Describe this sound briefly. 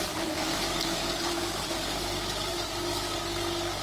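Belarus tractor's diesel engine working under load while pulling a disc harrow.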